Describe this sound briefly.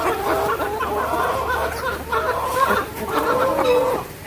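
Backyard chickens clucking and calling, with a few longer calls among the short clucks, over sharp taps of beaks pecking feed from a plastic tray.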